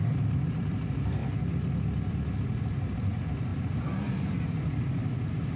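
Muscle cars with aftermarket performance exhausts pulling slowly past one after another, a deep, steady engine note that stays close to idle with slight rises in pitch.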